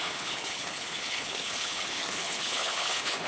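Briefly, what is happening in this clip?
Oxy-fuel cutting torch flame hissing steadily while cutting through steel rail.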